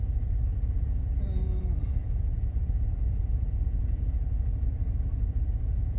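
Steady low drone of a semi-truck's engine and road noise heard inside the cab while driving. A short faint falling tone comes about a second in.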